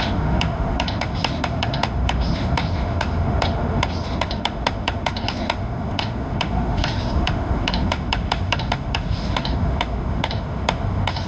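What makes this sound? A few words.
practice pad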